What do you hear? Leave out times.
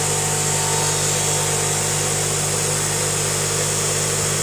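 Aquarium air pumps buzzing steadily, several fixed tones together, over a bright hiss of air bubbling through sponge filters. The mix of tones shifts abruptly a few times.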